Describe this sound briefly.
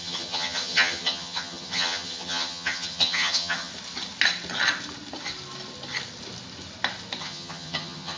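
Chopped shallots and curry leaves sizzling in oil in a clay pot while a steel spoon stirs them, scraping and clicking against the pot in quick, irregular strokes. The onions are being sautéed until soft.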